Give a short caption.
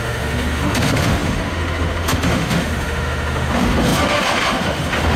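Split-body automated side-loader garbage truck running, with a thin steady whine through its engine drone, while its lift arm dumps a cart into the hopper.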